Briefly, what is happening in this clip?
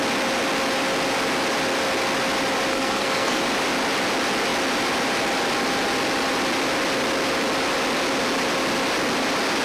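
Large engine-driven generator sets running: a loud, steady engine drone with a constant hum under it.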